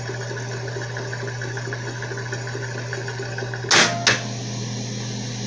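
Sharp GF-5454 boombox cassette deck running with a faint steady whir as the tape winds fast forward, then two sharp clicks of its piano-key transport buttons about three and a half seconds in, after which only faint tape hiss remains as playback begins.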